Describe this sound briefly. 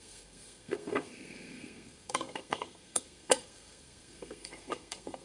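Steel ejector of a Beretta 680-series over-under shotgun being pushed and twisted by hand in its slot in the barrel breech, making a string of short metallic clicks and knocks.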